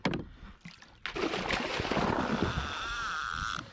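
Water splashing and sloshing with a few sharp knocks, as a freshly landed small yellowfin tuna thrashes at the side of the kayak. A busy stretch of splashing runs through the middle, with a steady high tone joining it midway, before it cuts off near the end.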